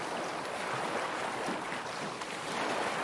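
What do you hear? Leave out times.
Ocean surf.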